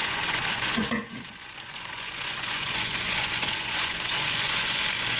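Green beans sizzling in hot olive oil and garlic in a nonstick frying pan, stirred with a nylon slotted spatula. A brief louder sound comes about half a second in, after which the sizzle dips for a moment and builds back up.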